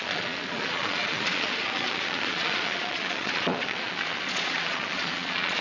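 Steady, loud din of an ice-hockey rink during play, with one sharp knock a little past the middle.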